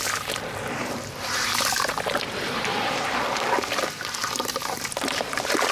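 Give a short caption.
Hands squeezing and crumbling soaked sand-cement lumps in a basin of water.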